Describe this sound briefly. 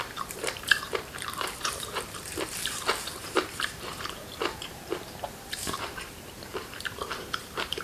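Close-miked chewing and biting of raw beef liver: a steady run of many sharp, wet clicks, with the liver called crunchy. A few times, short pitched calls sound faintly behind it, roosters crowing in the pre-dawn dark.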